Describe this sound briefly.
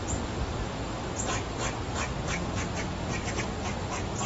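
Gray squirrel alarm calling at a cat.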